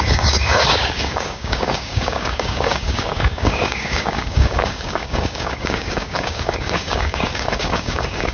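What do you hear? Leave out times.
Footsteps walking through dry fallen leaves.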